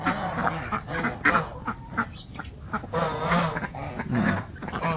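A flock of white Pekin ducks quacking: many short calls overlapping one another in quick succession.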